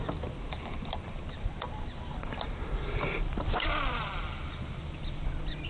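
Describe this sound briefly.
Scattered sharp clicks and knocks of a fishing rod and reel being handled and made ready for a cast, over a steady low hum.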